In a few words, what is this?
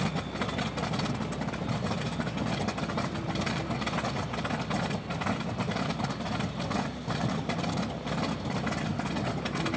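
aircraft engine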